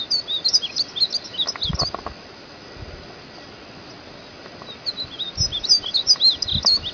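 Tigrillo degollado, a small finch, singing two fast phrases of high, quick twittering notes with a pause between them, with a few faint low bumps.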